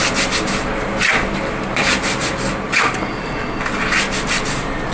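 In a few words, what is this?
waxing strip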